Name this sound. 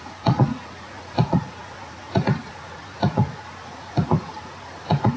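computer mouse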